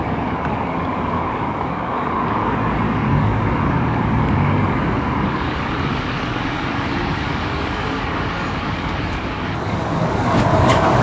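Urban road traffic ambience: a steady hiss of passing vehicles. It grows louder about ten seconds in, with a few sharp clicks.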